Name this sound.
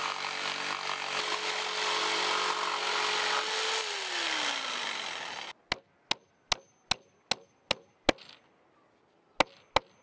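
power saw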